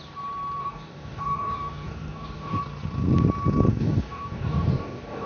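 Vehicle reversing alarm beeping, one steady high tone about once a second, over the low steady sound of an engine. A louder rumble swells a little past halfway, then fades.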